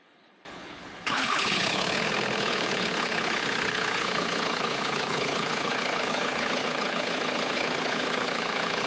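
Ford Transit 2.4 L diesel engine cranked by its starter and catching about half a second in, with a brief rise in revs before settling into a steady idle. The idle runs without the earlier diesel knock, because the fuel pump timing solenoid has been replaced.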